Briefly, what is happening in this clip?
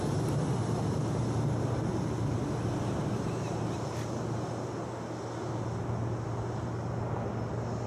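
Turbofan engines of a Boeing 737 MAX 8 (CFM LEAP-1B) rumbling with a steady low hum as the jet rolls out down the runway after landing.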